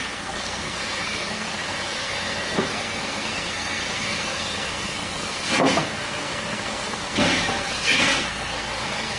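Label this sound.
steam locomotive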